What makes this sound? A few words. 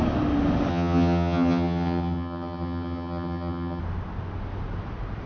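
engine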